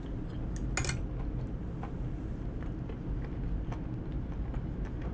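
A person chewing a mouthful of chewy rice cakes, with faint small mouth clicks and one sharp wet smack about half a second in, over a steady low hum.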